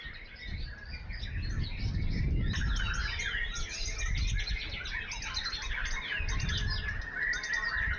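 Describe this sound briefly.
White-rumped shama (murai batu) singing a long, fast run of varied whistles and chatter, with other caged songbirds singing over it at the same time.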